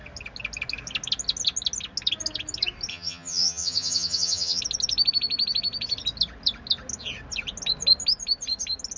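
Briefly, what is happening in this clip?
Spanish Timbrado canary singing.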